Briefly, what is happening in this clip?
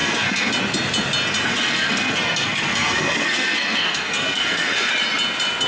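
Double-stack intermodal well cars of a long CN freight train rolling past: a steady rumble and clatter of steel wheels on the rails, with steady high-pitched tones above it.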